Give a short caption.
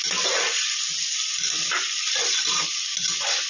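Sliced onions and tomato frying in oil in a pressure cooker with a steady sizzle, while a slotted spatula stirs them with repeated scraping strokes against the pan.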